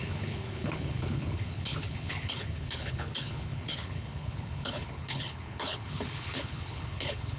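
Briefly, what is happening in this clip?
Metal spatula scraping and knocking against a steel wok as meatballs, sausage and greens are stir-fried, over a steady sizzle.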